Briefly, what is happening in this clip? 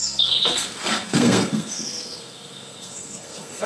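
Birds chirping in short bursts of high calls. Several short knocks come through.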